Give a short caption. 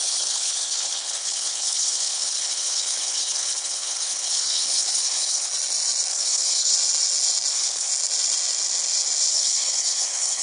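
MIG welding arc running steadily with a hissing sizzle for a continuous weld bead.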